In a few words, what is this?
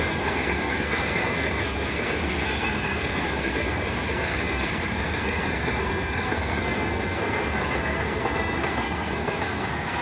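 freight train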